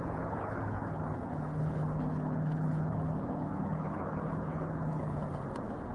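Steady low engine hum over a noisy background, growing a little louder about one and a half to two and a half seconds in.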